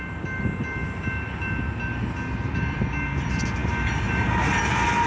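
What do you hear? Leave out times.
Railroad grade-crossing warning bell ringing in a steady repeating rhythm as a BNSF diesel-hauled grain train approaches.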